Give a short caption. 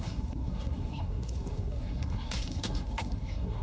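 A person biting into and chewing a burrito close to the microphone, with many sharp wet mouth clicks scattered over a steady low hum.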